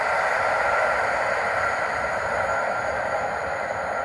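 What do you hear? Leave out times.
PKP Intercity passenger train of locomotive-hauled coaches rolling away along the track, its wheel and rail noise slowly fading as it recedes.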